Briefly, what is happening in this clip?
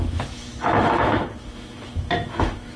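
Scattered taps and clinks of a bowl and utensils over a steady hum as herring are dredged in ground oats.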